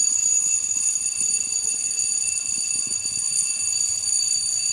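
Steady low rumble of a motor yacht under way, with the noise of wind and water going past the bow, and a faint steady high-pitched whine.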